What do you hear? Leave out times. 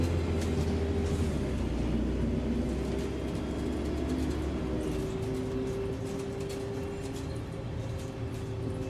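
Volvo Olympian double-decker bus's diesel engine heard from the upper deck as the bus moves.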